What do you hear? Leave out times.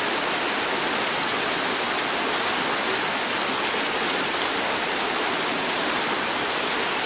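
Heavy tropical downpour falling steadily on trees and pavement: a dense, even hiss that holds at one level throughout.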